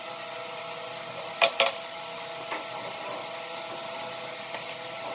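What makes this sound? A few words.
metal ruler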